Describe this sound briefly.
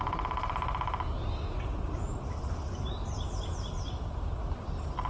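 Male downy woodpecker drumming on a tree trunk.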